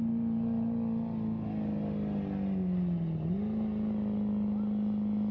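Chevrolet Duramax diesel V8 pickup running near full throttle under the heavy load of a pulling sled. The engine note sags about two and a half seconds in as the load pulls it down, then climbs back and holds steady.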